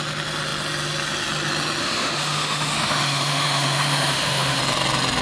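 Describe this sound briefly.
Turbocharged International Harvester farm tractor's diesel engine running flat out while pulling a weight-transfer sled, with a high whine above the engine note. The engine gets louder.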